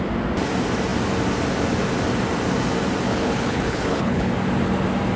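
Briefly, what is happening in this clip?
Steel kitchen-knife blades held against spinning grinding and polishing wheels: a steady grinding hiss over the hum of the wheel motors, its tone shifting abruptly a few times.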